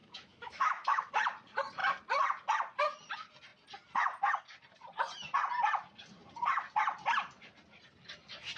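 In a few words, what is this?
dog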